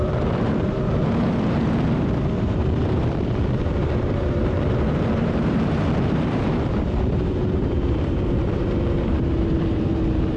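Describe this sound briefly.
Aprilia RSV4 sportbike's V4 engine under way at speed, its pitch rising and falling with the throttle and shifts, over heavy wind rush on the microphone.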